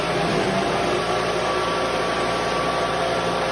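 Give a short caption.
Electric rosehip pulping machine running steadily, its motor giving a constant hum with a few fixed tones as it works cooked rosehips through the sieve.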